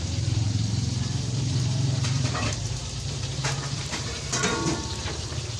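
Hot oil sizzling in a wok as pieces of battered dodol cina fry, with a few sharp clinks. A low hum runs underneath, strongest in the first half.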